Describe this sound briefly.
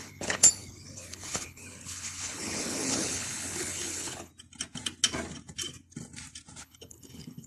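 Small metallic clicks and scrapes from metal gearbox parts being handled.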